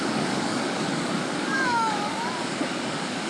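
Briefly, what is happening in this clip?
Ocean surf breaking on the beach, a steady wash of wave noise.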